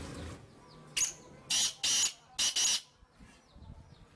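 Black francolin calling: one short note, then three loud, harsh, grating notes in quick succession over about two seconds. A brief noisy rush comes just before.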